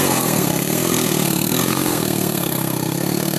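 Small motorcycle engine revved hard, its pitch rising and dipping several times as the rear wheel spins in deep soft sand: the bike is bogged down and being worked free, then pulls away.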